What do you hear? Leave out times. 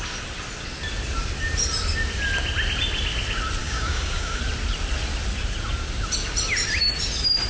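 Wild birds calling in the bush: scattered chirps, short whistled notes and a few quick downward-sweeping calls.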